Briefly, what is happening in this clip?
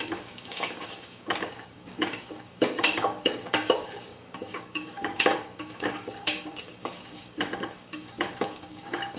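A spoon scraping and clinking irregularly against a steel pan as sliced onion, garlic and shallots are stirred while sautéing in oil, with a light sizzle.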